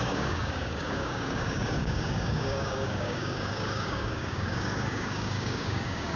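Street noise with vehicle engines running close by and indistinct voices; a short knock a little over one and a half seconds in.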